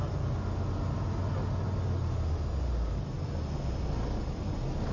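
Grob G109B motorglider's Rotax 912 four-cylinder engine running in flight, then shut down about three seconds in as the propeller stops. Steady airflow rush and rumble over the cockpit remain, the aircraft now gliding with the engine off.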